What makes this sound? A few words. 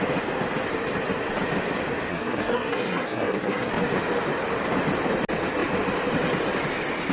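steam train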